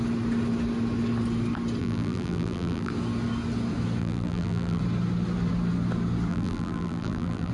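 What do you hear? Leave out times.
JR 205 series electric train humming steadily.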